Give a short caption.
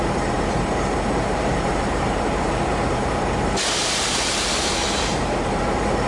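Diesel locomotive running at low speed as it hauls freight wagons, its engine a steady drone with constant tones.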